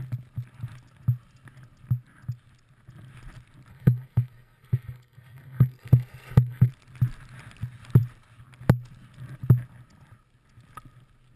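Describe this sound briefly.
Skiing through deep powder heard from a camera worn by the skier.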